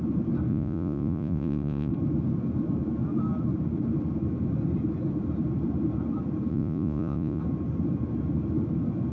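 Jet airliner cabin noise from a window seat: a steady, dense low rumble of the engines and airflow, with a faint steady whine above it.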